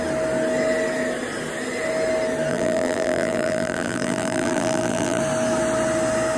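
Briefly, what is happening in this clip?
Shark vacuum cleaner running steadily over carpet: a constant motor tone with a fainter higher sound that wavers in pitch.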